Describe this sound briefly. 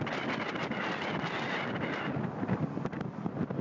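Wind buffeting the microphone over the road noise of a car driving in traffic, with a wavering high whistle that comes and goes.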